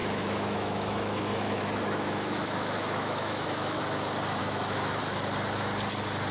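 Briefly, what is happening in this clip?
Honda HRX217 walk-behind mower's single-cylinder four-stroke engine running steadily under load as it is pushed across the lawn, mulching dry leaves on the full-mulch setting.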